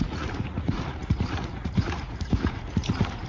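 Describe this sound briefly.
A horse's hoofbeats on a dirt arena at a lope, a steady rhythm of soft thuds.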